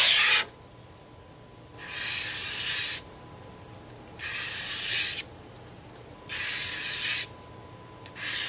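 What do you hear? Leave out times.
Charcoal rubbing and scribbling on paper: a long stretch of scratchy rubbing.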